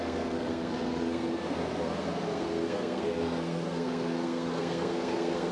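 Light aircraft's piston engine running steadily at high power, heard from inside the cabin during the takeoff run and climb-out close to the ground.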